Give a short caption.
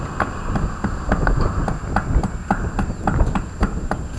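Hammer striking a hand chisel on masonry.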